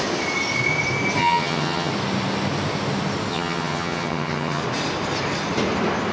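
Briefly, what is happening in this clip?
R42 subway train pulling into an elevated station.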